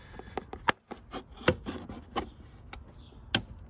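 Plastic trim removal tool prying at the MK5 VW GTI's rear interior side trim panel: a series of sharp plastic clicks and knocks, a few of them loud.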